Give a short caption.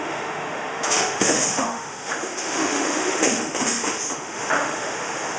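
Pneumatic multi-head paste filling machine working.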